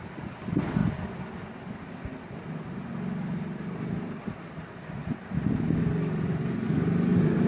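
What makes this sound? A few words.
rumble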